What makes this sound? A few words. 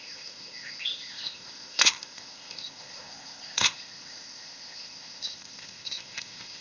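camera shutter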